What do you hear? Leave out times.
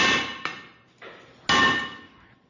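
Steel blade of a Li'Jo folding utility shovel chopping into a brick.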